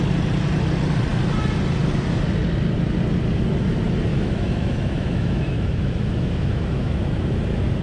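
Steady road noise heard from a moving motorbike in dense motorbike traffic: engines and tyres with a strong, constant low rumble.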